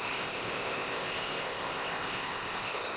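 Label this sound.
circular saw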